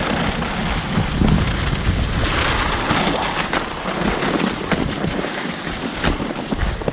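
Wind rushing over the microphone during a run down a ski slope, with the steady hiss and scrape of snow underneath and scattered sharp clicks.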